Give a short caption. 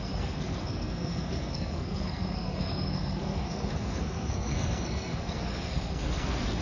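Ride noise inside a MAN NG363F articulated diesel bus on the move.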